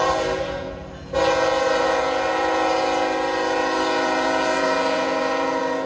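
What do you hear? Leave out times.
Norfolk Southern GE ET44AC diesel locomotive's multi-chime air horn sounding six blasts: four long ones, a short one.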